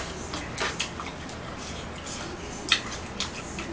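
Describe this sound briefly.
Close-up eating sounds: irregular sharp mouth smacks and clicks from chewing tteokbokki, with small clicks of chopsticks picking food from a plastic container.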